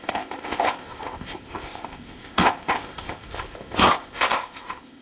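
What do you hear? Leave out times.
A small plastic-and-card retail package being opened and its contents handled: irregular crackles and clicks.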